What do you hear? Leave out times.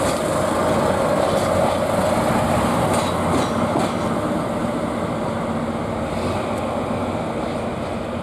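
JNR DE10 diesel-hydraulic locomotive pulling away at the rear of a train of blue passenger coaches.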